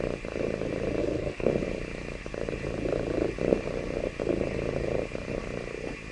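Domestic cat purring steadily, close up, with a brief break about once a second as it switches breath.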